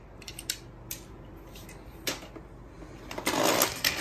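Light handling noise: a few scattered clicks, then a short rustle about three and a half seconds in.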